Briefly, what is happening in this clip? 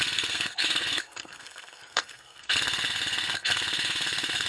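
Airsoft electric rifle (G&P Magpul PTS MOE M4 replica) firing full-auto in several long, loud bursts with short pauses between them, the rapid rattle of the gearbox cycling.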